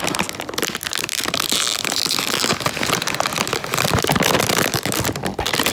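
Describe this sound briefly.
Crinkly Holy Corn popcorn bag being torn open and handled, a dense crackling with many sharp crinkles. The packaging rustles very loudly.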